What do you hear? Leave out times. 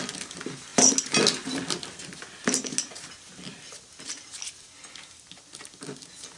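Irregular clicks, taps and scraping of hand tools (pliers and a hook-blade knife) working a small AC fan motor's copper-wound stator apart, cutting and pulling its lead wires.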